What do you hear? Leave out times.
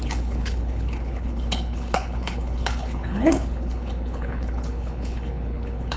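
Light clicks and knocks of dogs and a toy on a tile floor.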